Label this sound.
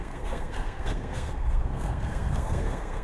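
bicycle riding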